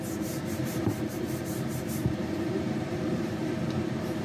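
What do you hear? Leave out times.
Wooden rolling pin rolling chapati dough on a board: a steady rubbing, broken by a dozen or so sharp knocks of wood on the board at irregular moments.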